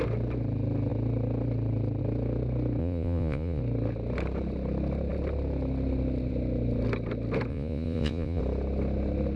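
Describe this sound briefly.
ATV engine running over a muddy trail, its note rising and falling with the throttle.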